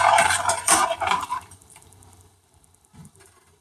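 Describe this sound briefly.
A steel spoon stirring dal in a stainless steel pressure cooker pot, scraping and clinking against the metal.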